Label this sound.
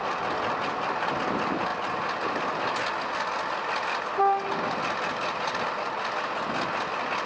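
diesel locomotive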